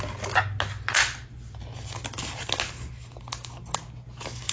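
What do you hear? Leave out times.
Hands handling stencil film and grid-lined transfer tape, peeling and pressing the sheets. Scattered crinkles and clicks of plastic film and paper.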